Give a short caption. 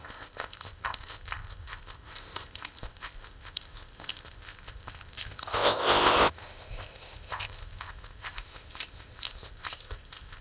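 A person eating thin wheat noodles with chopsticks: about five loud slurps as strands are drawn into the mouth, with wet chewing and small clicks in between.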